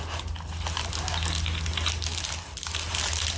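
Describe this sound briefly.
Nylon pull rope winding back onto a lawnmower's recoil starter pulley under its spring, with gloved hands rubbing and clicking on the plastic starter housing.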